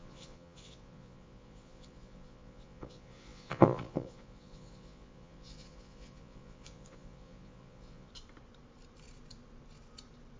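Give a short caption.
A carving knife whittling basswood by hand: a run of short, crisp slicing and scraping cuts.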